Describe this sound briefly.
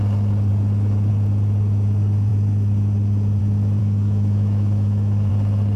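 Bombardier Dash 8-Q400's Pratt & Whitney PW150A turboprop and six-blade propeller at take-off power, heard from the cabin beside the propeller as a loud, steady low drone through the take-off roll and climb-out.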